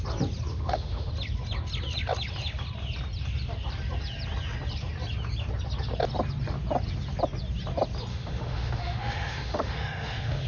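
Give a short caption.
Hen clucking and her young chicks peeping, many short calls throughout: low clucks and high, quickly falling peeps. A steady low rumble runs underneath.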